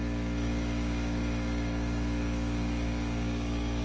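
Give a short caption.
An engine running steadily at a constant speed, holding one even pitch with no revving.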